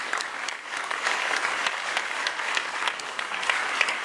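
Audience applauding: many hands clapping at once in a steady patter.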